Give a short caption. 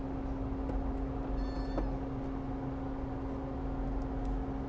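Kitten meowing a few times in short, high cries.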